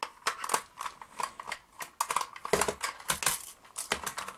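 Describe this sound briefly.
Small screwdriver backing a screw out of the hard plastic body of a Kenner M.A.S.K. Switchblade toy: a run of irregular small clicks and scrapes as the driver turns and the plastic is handled.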